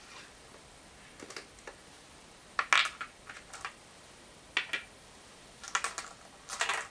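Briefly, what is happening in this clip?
Go stones clacking as a hand picks them up off a wooden go board and sets one down, sharp clicks in irregular clusters.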